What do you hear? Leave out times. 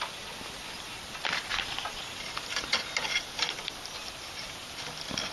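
Metal kitchen tongs clicking and scraping against a foil baking pan and the rod of bacon as the pan is drawn out of a solar oven's glass tube.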